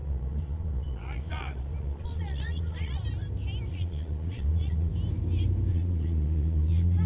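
A steady low engine hum from a motor vehicle, growing louder about four and a half seconds in, under scattered distant shouts of children playing soccer.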